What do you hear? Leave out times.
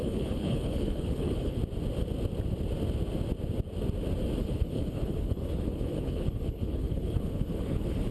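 Wind buffeting the microphone of a camera mounted on a hang glider in gliding flight: a loud, steady low rumble.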